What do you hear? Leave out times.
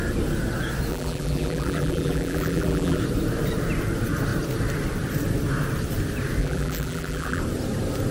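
Countryside ambience at dawn: many short distant bird calls, with a few whistled calls that slide in pitch, over a steady low rumble.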